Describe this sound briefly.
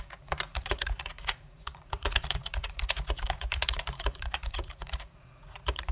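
Touch-typing on an HHKB Pro 2 with stock, unlubricated Topre switches: rapid key presses in runs, broken by a few short pauses.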